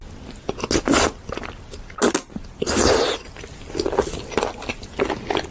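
Close-miked chewing of raw sea cucumber: a run of irregular, crunchy bites as the firm flesh is chewed.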